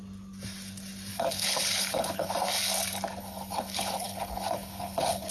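Dry spices and seeds tipped off a steel plate into a steel mixer-grinder jar of dried red chillies: a pattering rush of seeds and pieces landing, starting about a second in, followed by scattered clinks as the last seeds are scraped off the plate.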